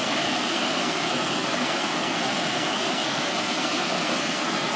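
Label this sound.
waterfall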